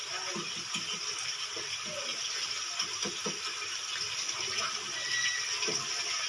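Tomato-onion masala frying in oil in a nonstick kadai, sizzling steadily, while a wooden spatula stirs it with soft, irregular scrapes and plops.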